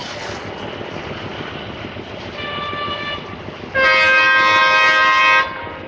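Bangladesh Railway diesel locomotive on the approaching Kapotakkha Express sounding its horn. A shorter, quieter blast comes about two and a half seconds in, then a loud, long blast of about a second and a half, over the steady noise of the oncoming train.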